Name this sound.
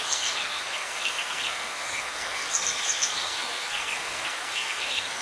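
birds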